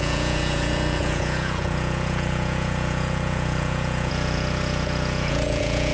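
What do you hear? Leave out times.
A corded circular saw cutting wooden boards.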